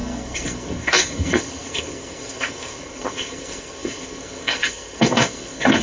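The last chord on the keyboard dies away at the very start, then a few scattered knocks and clunks of someone moving about and handling equipment, the loudest about a second in and a cluster near the end.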